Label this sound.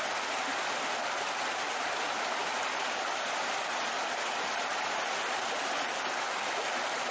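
water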